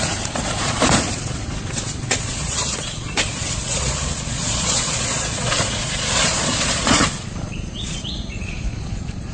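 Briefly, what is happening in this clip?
Banana leaves rustling as they are cut and handled.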